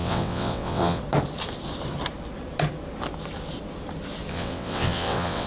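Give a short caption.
A sheet of paper being folded and creased by hand on a wooden tabletop. Faint rustling and sliding, with scattered soft taps and scrapes as the folds are pressed down.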